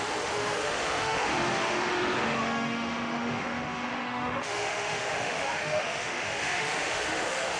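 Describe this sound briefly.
A pair of nitromethane funny cars, supercharged V8s, making a drag-strip run. The engine noise is loud and continuous, with the pitch rising and falling.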